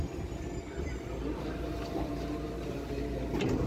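Steady low rumble inside a Tokyo Metro 6000 series electric train car at the platform. Its sliding passenger doors open with a loud sharp knock near the end.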